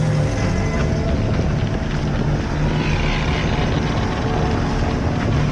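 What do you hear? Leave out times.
Suzuki Grand Vitara driving along a dirt forest track, heard from a microphone mounted on the outside of the body by the front wing: a steady engine and tyre rumble with wind buffeting the microphone.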